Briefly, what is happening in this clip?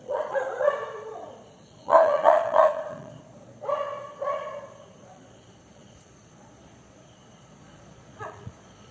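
Dog barking.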